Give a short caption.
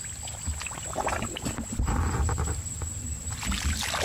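Splashing and sloshing in shallow muddy water.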